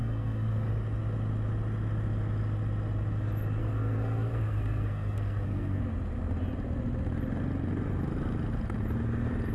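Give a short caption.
Jinling 250 ATV engine running under way, a steady drone whose pitch dips and rises a few times with the throttle.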